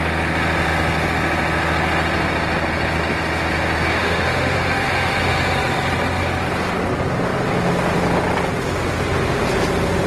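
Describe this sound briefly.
Inboard diesel engine of a Yanmar 52-foot boat running steadily underway, with water rushing past the hull and churning in the wake.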